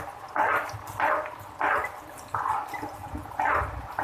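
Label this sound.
knife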